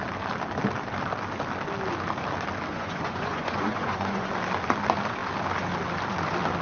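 Steady pattering of rain, with two light clicks about five seconds in.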